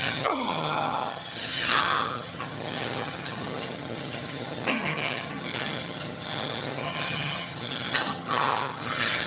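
A man breathing hard through a set on a leg press, with short forceful exhales and strained sounds recurring every few seconds as he works the sled, over a steady low hum.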